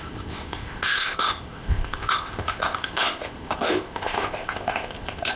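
Yashica Electro 35 GS metal-bodied rangefinder camera being handled: a string of sharp clicks and clacks as its hinged film back is snapped shut and the camera is worked in the hands. The loudest clacks come about half a second in and about three and a half seconds in.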